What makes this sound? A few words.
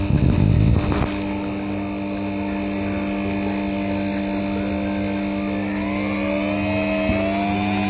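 electric motor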